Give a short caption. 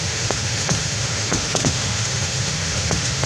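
Rain.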